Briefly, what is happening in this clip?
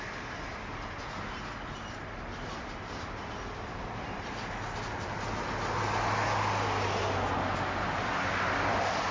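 Freight train wagons rolling past on the track.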